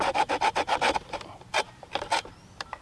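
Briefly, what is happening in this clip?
Small multi-tool saw blade cutting through green bamboo in runs of quick back-and-forth strokes, with short pauses between runs.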